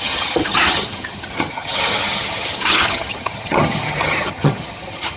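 Green beans and hot water being lifted from a boiling wok with a perforated skimmer ladle, water splashing and draining back in several short bursts over the bubbling pot. The beans are being blanched and moved to cold water so they can be frozen.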